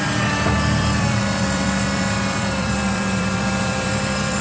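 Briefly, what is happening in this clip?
Tractor engine running steadily under load with a whine over it, while the trailer's hydraulic rams raise the body to tip a load of barley; heard from inside the tractor cab.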